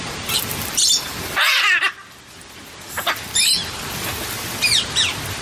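Parrots calling: a string of short, shrill squawks and screeches, several sweeping downward in pitch. The loudest is a harsh screech about two seconds in.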